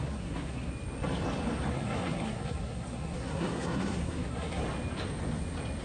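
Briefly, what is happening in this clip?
Steady rumble of a moving vehicle, with a few faint clacks at uneven intervals and a thin high whine above it.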